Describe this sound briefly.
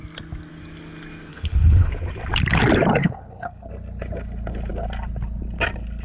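Underwater sounds of a diver at a boat's trim tab.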